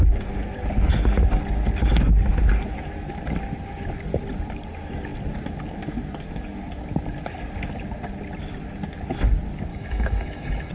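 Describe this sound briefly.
Muffled underwater sound picked up through a GoPro housing on a chum pot: irregular knocks and low thumps over a faint steady background noise.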